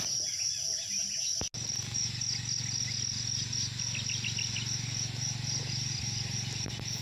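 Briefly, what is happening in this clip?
A continuous high-pitched chorus of insects such as crickets, with scattered bird chirps.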